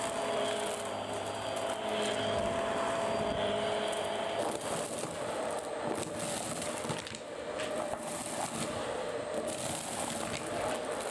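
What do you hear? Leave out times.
Vacuum cleaner running with a steady motor whine as its hose sucks up a pile of loose debris.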